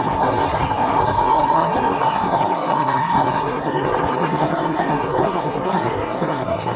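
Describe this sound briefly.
Passenger train running at speed, heard from an open coach door: a steady rumble of wheels on rail mixed with rushing air.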